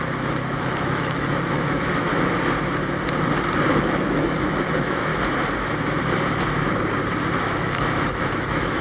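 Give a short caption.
Motorcycle running at road speed, its engine note steady under wind and road noise.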